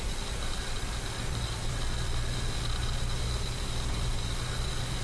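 Steady low hum with a faint, steady high-pitched whine over a light hiss: the recording's background noise, with no distinct sound events.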